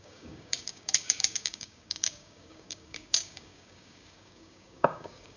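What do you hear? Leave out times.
A small glass bottle and its contents being handled close to the microphone.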